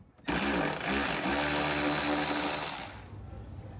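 Cordless ratchet motor running: a couple of short blips, then a steady whine for about two seconds before it stops, turning a bolt at the coolant-hose bracket in the engine bay.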